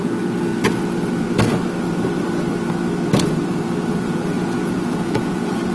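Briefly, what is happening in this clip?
Steady mechanical hum with a few even pitches in it, broken by three short sharp knocks.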